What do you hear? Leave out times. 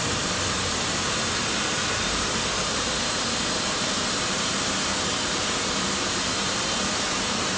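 Service lift descending inside a Vestas V80 wind turbine tower: steady, even mechanical noise from the lift hoist running.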